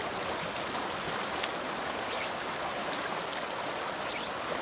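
A shallow, fast mountain stream rushing steadily over rocks and riffles.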